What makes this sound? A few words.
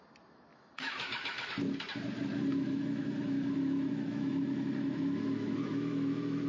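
motorcycle engine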